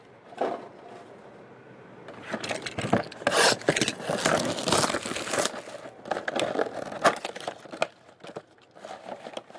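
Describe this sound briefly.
Foil-wrapped trading card packs being handled close to the microphone.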